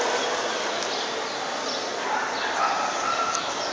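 Busy indoor arena ambience: a steady background din with dogs barking in the distance.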